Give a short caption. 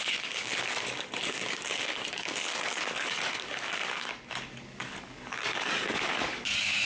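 Lay's Dill Pickle potato chip bag crinkling as it is handled and its top folded shut.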